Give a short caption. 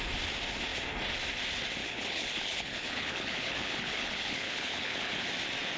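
Lesli Magma Vulkan Category 1 ground fountain burning.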